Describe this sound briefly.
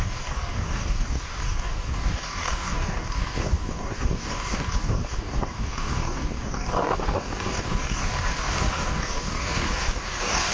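Engine of Death Valley Railroad Co. motor railcar No. 5 running with a steady low rumble as the railcar rolls slowly past on the track.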